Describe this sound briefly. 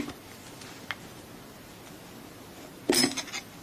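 Steel double open-ended spanners being slid out of a plastic holder and set down on a towel: scattered light clicks and scrapes.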